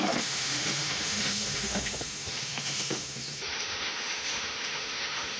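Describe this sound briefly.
Hot oil sizzling in a karahi as fried potato wedges are scooped out with a perforated steel skimmer.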